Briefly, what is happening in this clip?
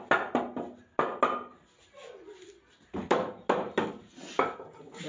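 Hammer blows on the corner joint of a wooden frame: about a dozen sharp, ringing strikes in two quick runs.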